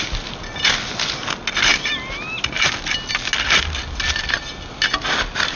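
Machete blade scraping through loose clay soil in short strokes, about one a second, pulling dirt up into a mound around a cassava stem.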